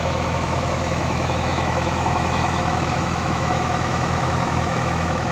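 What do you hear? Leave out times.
JCB 3DX backhoe loader's diesel engine running steadily, heard up close.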